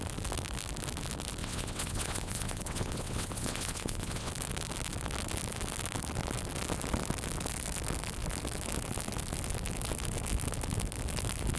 Sound effects > Other
Suburban Firepit 2025-06-14 10PM, Some Neighborhood Noise
Small fire in my backyard pit, medium sized logs, 10PM, sizzles are from juniper branches flaring. There's some random noise like cars and dogs barking in the background. Recorded with a Zoom H4n in close proximity.
H4n, outdoors, firepit, neighborhood, fire, Zoom